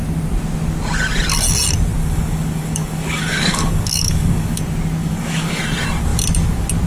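Spinning reel being cranked in short spells while a hooked redfish is played: a scratchy, rasping whir about every two seconds, with a few sharp clicks between.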